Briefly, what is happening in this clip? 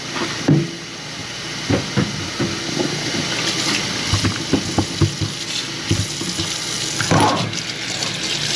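Water running steadily from a kitchen faucet into the sink.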